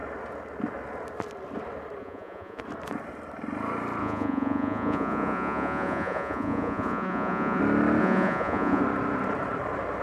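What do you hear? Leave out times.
Honda CG 125 Fan single-cylinder four-stroke engine running as the motorcycle rides along.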